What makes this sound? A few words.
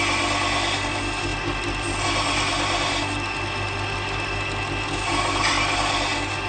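bench grinder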